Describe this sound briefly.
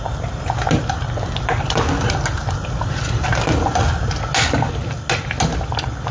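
Steel spoon clinking and scraping against the inside of an aluminium pressure cooker while stirring the chicken gravy: a string of sharp, irregular metallic clinks.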